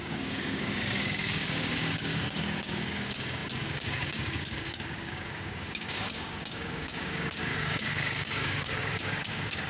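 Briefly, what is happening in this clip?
Irregular sharp metallic clicks and taps of pliers and hand tools working the metal clamps and bolts of a Swaraj tractor's air cleaner canister, come in quick runs. They sit over a rushing noise that swells and fades a few times.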